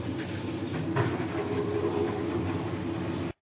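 Curry masala sizzling in oil in a kadai as spice powder is added: a steady frying hiss with a couple of faint clicks. It cuts off abruptly just before the end.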